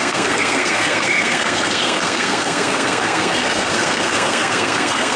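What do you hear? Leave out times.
Shallow stream rushing steadily over rocks, with a handful of short high chirps from white-eyes (pleci) scattered through it.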